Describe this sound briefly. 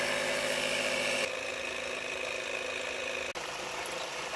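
Air compressor running steadily.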